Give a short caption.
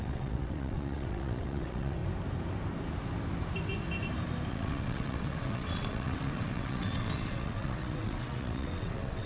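Street traffic: a steady low rumble of motorbikes and other vehicles running past. A few short high clicks or beeps sound late on.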